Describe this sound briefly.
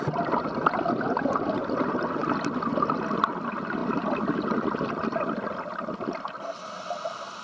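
Scuba diver breathing through a regulator, heard underwater: three long bubbling exhalations.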